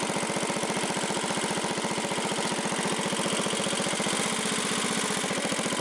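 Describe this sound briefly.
1967 Sears Suburban 10 garden tractor's engine running steadily, loud and close.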